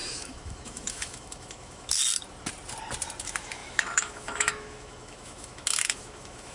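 Ratchet wrench clicking in short runs, with a few sharp metal clinks, as the front axle nut is run down onto the hub's axle shaft.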